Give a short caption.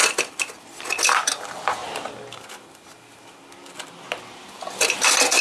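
Rusty steel exhaust muffler of a snowmobile being worked back into place in the engine bay by hand: irregular metallic clanks and clinks as it knocks against the surrounding metal.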